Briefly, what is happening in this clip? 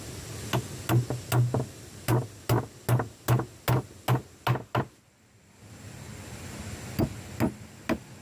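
Hammer driving nails into old wooden planks: two light taps.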